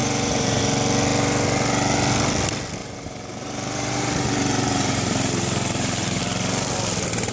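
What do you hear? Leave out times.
Husqvarna WB53SE rotary lawn mower's petrol engine running as it cuts thick, overgrown grass. Its speed wavers up and down under the load.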